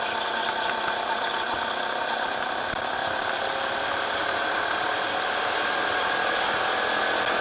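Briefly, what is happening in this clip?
Rental go-kart's engine running hard, its pitch rising and falling as the throttle is worked through corners and straights, over a steady hiss of road and wind noise.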